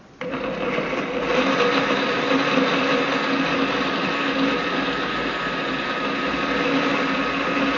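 Countertop blender switched on about half a second in and running at a steady pitch as it purées roasted butternut squash soup.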